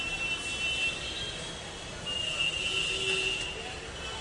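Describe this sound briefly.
Very noisy city street: a steady low traffic rumble with background voices, and a thin high-pitched squeal or whine that comes and goes.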